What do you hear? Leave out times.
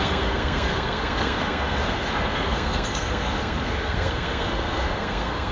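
Freight train of open gondola wagons rolling slowly past on the rails: a steady rumble with faint clicks of the wheels over the rail joints.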